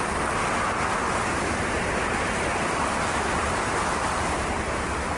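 Steady rushing of wind in a snowstorm.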